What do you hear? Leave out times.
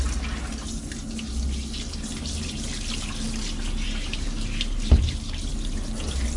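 Handheld shower sprayer running water over a small dog in a grooming tub: a steady spray and splash.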